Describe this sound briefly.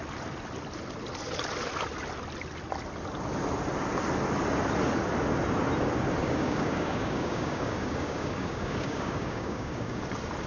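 Wind buffeting the microphone over choppy sea water.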